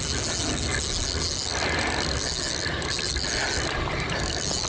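Spinning reel being cranked steadily, its gears running as a hooked fish is reeled in.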